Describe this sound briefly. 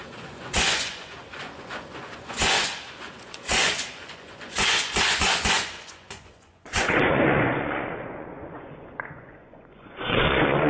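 Sig Sauer MPX Gen 2 .177 CO2 pellet rifle firing about a dozen sharp shots, some in quick runs of three or four. The pellets strike a metal tin can.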